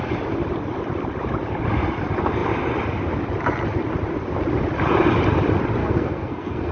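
Wind buffeting the microphone over choppy open-sea water washing against a small boat's hull, with a few louder wave splashes and a steady low hum underneath.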